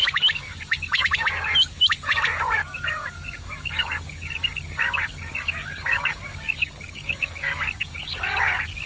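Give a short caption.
Common quail calling in a fast, dense run of short repeated notes.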